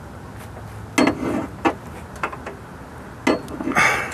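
Sharp metallic clicks and knocks of a breaker bar and sensor socket on a seized exhaust NOx sensor, spaced about a second apart as the bar is worked and pulled. The loudest crack comes near the end, as the sensor breaks loose.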